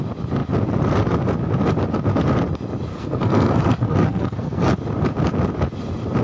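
Indian Railways passenger train running at speed, heard from on board: a loud, continuous rumble and rattle with irregular knocks, wind buffeting the microphone, and a faint steady whine.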